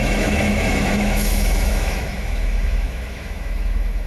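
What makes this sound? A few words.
diesel locomotive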